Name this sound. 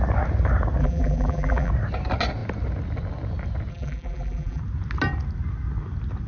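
spoon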